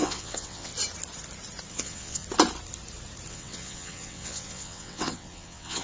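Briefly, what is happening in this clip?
Flat metal spatula scraping and clinking against a metal kadhai and steel plates while fried prawn fritters are lifted out: a scattering of separate knocks and scrapes.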